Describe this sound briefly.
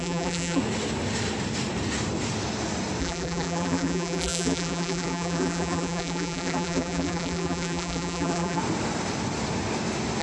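Indian Railways express train coaches rolling past at a station platform. The wheels keep up a steady loud rumble.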